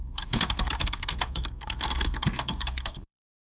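Computer keyboard typing: a rapid, irregular run of key clicks that cuts off suddenly about three seconds in.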